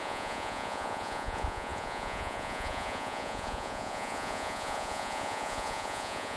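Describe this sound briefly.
Electric motor and gears of a 1/10-scale RC crawler whining steadily as it drives, over a steady noisy hiss.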